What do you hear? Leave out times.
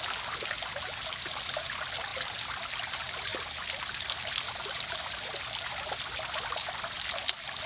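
Tiered stone fountain: water raining from its upper bowl into the pool, a dense, even splashing patter of drops.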